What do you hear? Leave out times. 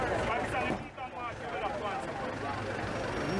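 Unclear voices of people talking over each other, with a vehicle engine idling under them in the first part.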